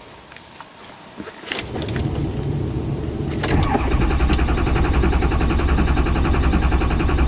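2006 Ford Super Duty's 6.0 L Power Stroke diesel cranking on the starter without firing. The cranking starts about three and a half seconds in, after a few clicks and rattles. Injection control pressure reaches only about 130 psi, too low for the injectors to fire, which the owner puts down to a sticking IPR valve.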